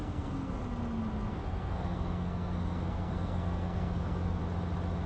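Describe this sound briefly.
Heavy truck diesel engine running steadily while driving, a deep drone.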